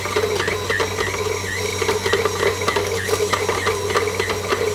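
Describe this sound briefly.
KitchenAid Heavy Duty stand mixer running steadily, its motor and gearing whirring as the dough hook kneads a firm, dry brioche dough, with scattered light knocks throughout.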